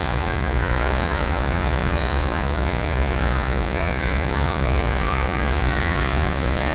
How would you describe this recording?
in the Station hall, Sony PCM D50 + Soundman OKM II